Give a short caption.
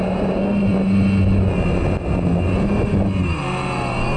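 DJI F450 quadcopter's four brushless motors and propellers whining in flight.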